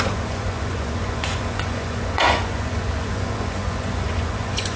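Close-miked eating sounds of a person chewing fried chicken: two sharp mouth clicks about two seconds apart, the second the loudest, and a fainter one near the end, over a low steady hum.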